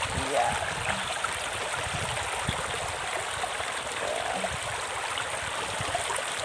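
Shallow rocky stream flowing and gurgling around the rocks and a person's legs, a steady rush of water.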